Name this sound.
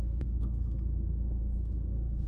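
car interior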